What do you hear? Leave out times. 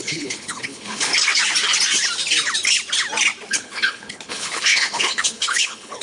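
Many short, high-pitched animal calls, rapid and overlapping, in a continuous chatter.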